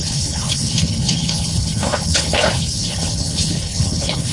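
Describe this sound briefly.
A knife scraping and paring the tough sole of an elephant's foot in short, scattered strokes, cutting away dead sole around a wound.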